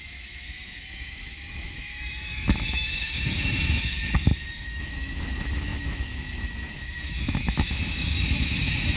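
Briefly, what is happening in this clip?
Zip line trolley pulleys running along the steel cable, a whine that rises in pitch and grows louder as the rider picks up speed.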